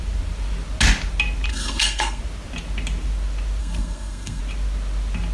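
Spring-loaded solder sucker (desoldering pump) firing with one sharp snap about half a second in, followed by a quick cluster of smaller clicks and a rattle, as molten solder is sucked off a resistor joint on a circuit board. Faint taps of the tools continue afterwards.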